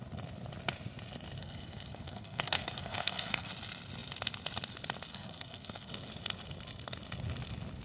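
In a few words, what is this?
grass fire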